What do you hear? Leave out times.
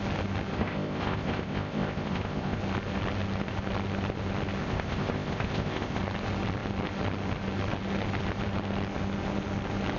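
DJI Phantom 2 quadcopter's four motors and propellers whirring steadily in a hover, a constant hum with a rush of wind noise on the camera's microphone.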